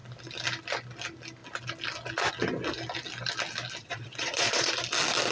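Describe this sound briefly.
Clear plastic bag crinkling and crackling as fingers pick at it and work it open.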